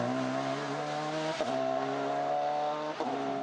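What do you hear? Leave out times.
Rally car engines at full throttle.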